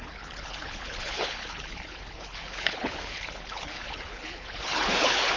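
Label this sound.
ocean waves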